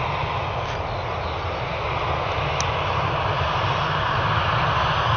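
Boeing 757-200 jet engines running steadily as the airliner climbs away after takeoff: an even rush of jet noise with a low rumble underneath.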